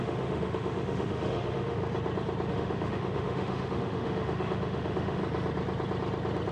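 A passenger ferry boat's engine running steadily, loud and even, with a fine regular pulse.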